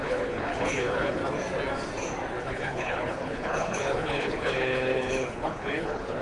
Aeropuerto de Valencia (VLC), Manises, Valencia, Valencia, España - Enrique Salom Aeropuerto Manises - Llegadas.
Airport Bar. Roland R-26
Manises, Valencia, Spain, 10 April 2015